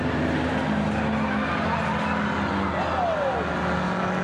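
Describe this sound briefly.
A pack of small front-wheel-drive skid plate race cars running laps together, several engines holding steady revs at once.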